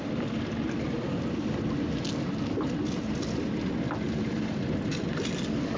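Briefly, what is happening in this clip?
Steady low drone of a small fishing boat's outboard motor at idle.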